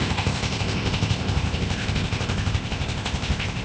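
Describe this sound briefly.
An engine running steadily.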